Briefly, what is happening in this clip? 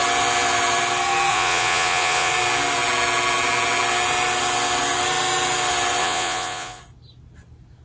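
Small rotary tool with a rubber polishing wheel, clamped in a bench holder, running with a steady whine.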